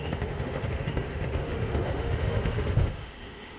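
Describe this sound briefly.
G-scale toy train rolling along plastic track, heard from on board, with a steady clatter of wheels over the rails.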